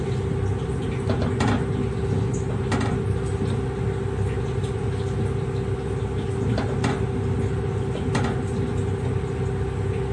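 Wooden spoon stirring tapioca pearls cooking in milk in a steel pot, with a few soft knocks of the spoon against the pot at irregular moments over a steady background hum.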